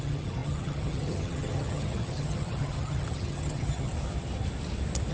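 Steady low rumble of outdoor background noise, with a faint steady high whine and a few light ticks near the end.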